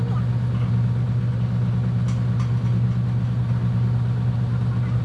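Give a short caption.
A diesel engine idling steadily.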